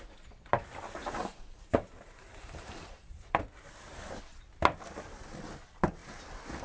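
A series of sharp knocks, about one every second and a quarter, with a short stretch of scraping between the first two.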